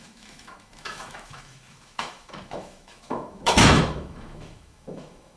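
A hotel room door slammed shut about three and a half seconds in, the loudest sound here. It is preceded by a few lighter knocks and clicks.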